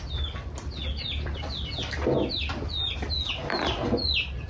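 Chicks peeping without pause: short, high peeps that fall in pitch, about three a second. Two louder, lower calls come in, one about two and a quarter seconds in and one nearer four seconds.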